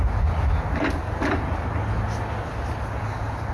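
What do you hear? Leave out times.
A few short knocks and clunks as someone works on an old Ford tractor.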